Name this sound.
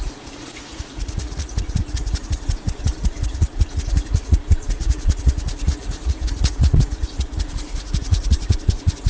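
brush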